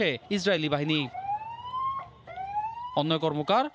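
An ambulance siren wailing in two rising sweeps of about a second each, with voices before and after.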